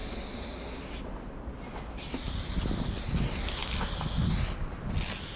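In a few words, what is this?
spray can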